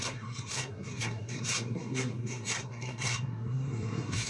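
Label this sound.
hand tool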